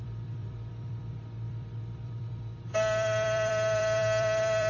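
Panasonic ES-LV9E shaver in its automatic cleaning station during the clean cycle. A low hum runs at first, then about three seconds in a loud, steady buzz of the shaver vibrating starts abruptly and holds.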